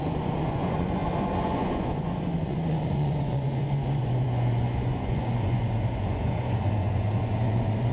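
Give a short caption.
Motorcycle engine running under way.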